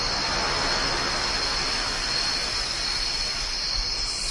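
Steady background hiss with a continuous high-pitched buzz running under it.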